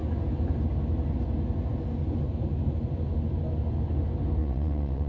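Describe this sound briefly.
Steady low rumble of road and engine noise heard inside a moving vehicle's cabin at expressway speed.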